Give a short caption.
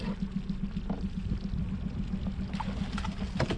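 A 40 hp outboard motor idles with a steady low hum while water splashes as a pike is hauled thrashing from the surface beside the stern.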